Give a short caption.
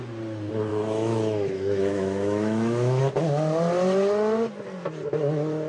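Peugeot 205 T16 Group B rally car's turbocharged four-cylinder engine revving hard, its note climbing and dropping in pitch again and again as it accelerates and changes gear on several runs past.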